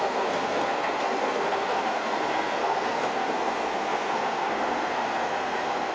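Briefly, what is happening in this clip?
R68 New York City subway train passing through on the express track without stopping: a steady, loud rush of steel wheels running on the rails.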